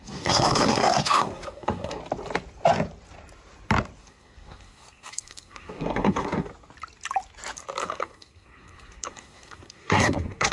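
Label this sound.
handling noise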